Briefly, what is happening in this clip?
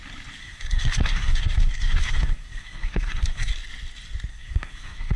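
Mountain bike on a rough dirt singletrack: irregular knocks and rattles as it bounces over roots and rocks, over a steady tyre rumble.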